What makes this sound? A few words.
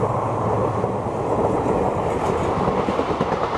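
train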